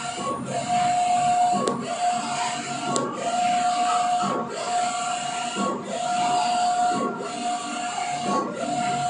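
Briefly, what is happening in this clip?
Large-format tarpaulin printer running.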